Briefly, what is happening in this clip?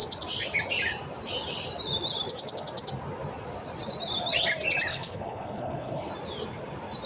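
Small wild birds chirping and calling in a morning chorus, with a few short clear whistles among the chirps and a thin steady high tone underneath.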